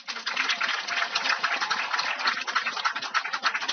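Crowd applauding: many hands clapping in a dense, steady patter that starts suddenly and keeps going.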